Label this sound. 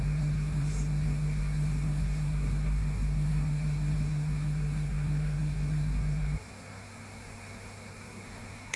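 tape recorder motor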